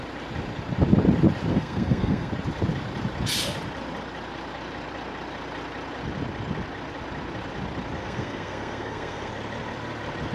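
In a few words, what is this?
semi truck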